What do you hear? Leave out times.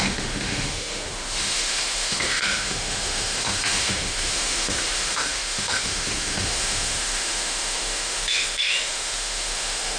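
Chicken sizzling in a hot wok, stirred and tossed with a metal wok spatula and ladle.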